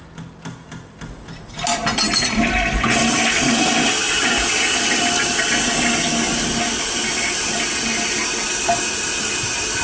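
Toilet flushing: a few faint ticks, then a sudden rush of water about one and a half seconds in that settles into a steady rushing.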